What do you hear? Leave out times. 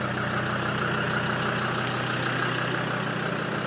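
Land Rover Defender Td5's five-cylinder turbo-diesel engine idling steadily.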